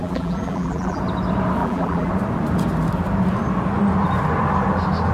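Steady low rumble of outdoor background noise, with a few faint high chirps.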